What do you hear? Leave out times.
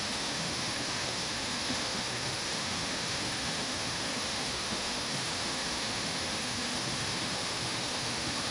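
Garden fountain's vertical water jets and rock-face waterfall splashing steadily into a pool: a constant, even rush of falling water.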